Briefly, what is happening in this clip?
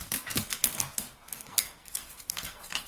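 Two dogs play-fighting on a hardwood floor.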